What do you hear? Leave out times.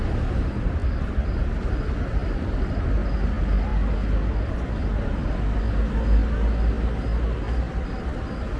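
Outdoor city street ambience: road traffic going by.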